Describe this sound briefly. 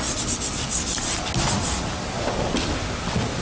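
Chalk writing on a chalkboard: faint scratching strokes broken by several sharp taps of the chalk on the board.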